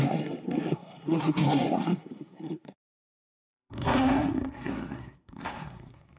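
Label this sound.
lion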